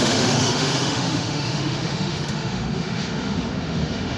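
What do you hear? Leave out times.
Boeing 737-700 jet with CFM56-7B turbofan engines at takeoff climb power, passing overhead.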